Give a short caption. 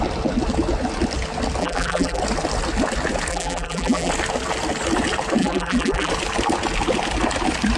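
Fountain water splashing and trickling steadily into a stone basin, with two brief gaps where the sound drops out.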